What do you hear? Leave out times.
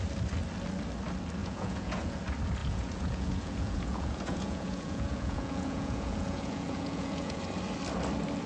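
Diesel engines of a tracked excavator and a Komatsu D85EX bulldozer running under load, over a continuous rumble with scattered knocks and clatter from rocks and earth being dug and moved.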